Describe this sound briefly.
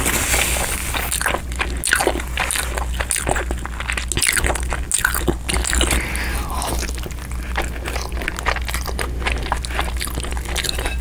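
Close-up eating sounds: biting into and chewing consommé-dipped birria tacos, with repeated crisp crunches from the fried tortillas.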